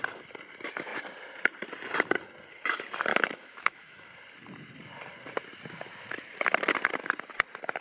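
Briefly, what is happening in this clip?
Long-distance ice skates scraping and crackling over frost-covered natural lake ice, in irregular strokes with sharp clicks between them.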